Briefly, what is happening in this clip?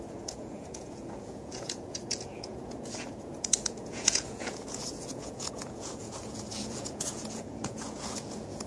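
Plastic Lego bricks being handled and snapped together: scattered sharp clicks and taps.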